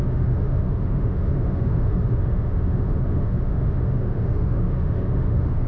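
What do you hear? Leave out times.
Car driving at a steady speed: a constant low rumble of tyres on the road and the engine, with a faint steady tone running through it.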